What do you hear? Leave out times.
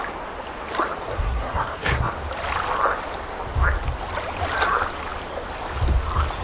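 Frogs croaking in a chorus, many short calls overlapping one another.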